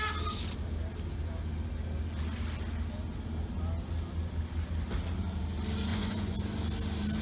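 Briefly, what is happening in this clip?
Boat engine idling low and steady as the deck boat is driven slowly onto its trailer.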